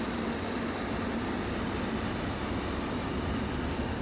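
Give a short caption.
Steady engine noise with a low hum, growing gradually louder.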